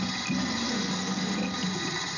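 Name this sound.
water tap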